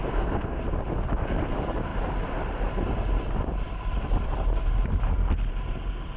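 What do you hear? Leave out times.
Steady wind noise on the microphone of a camera mounted on a road bike moving at race speed in the rain, mixed with the hiss of tyres on wet road and scattered small clicks.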